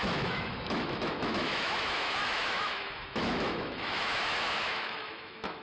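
Aerial firework shells bursting, with sharp bangs about a second in, a little after three seconds and again near the end, each followed by a long spray of crackling from the glittering stars.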